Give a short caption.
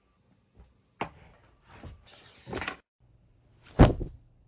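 A series of knocks and thumps.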